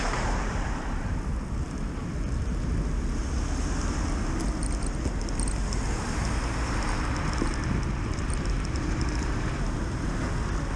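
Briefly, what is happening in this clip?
Wind buffeting the microphone of a camera on a moving bicycle, a steady low rumble, with motor traffic on the road.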